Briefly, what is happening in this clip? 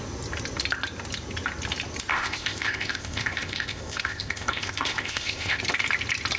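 Vegetarian burger patties frying in hot oil.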